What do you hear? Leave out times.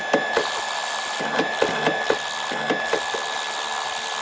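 Hollow-chisel mortiser running with a steady high whine as its square chisel and auger bit are plunged again and again into a wooden beam, each plunge a loud burst of boring and chiselling noise.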